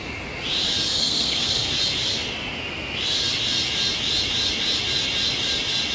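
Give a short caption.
Forest insects droning.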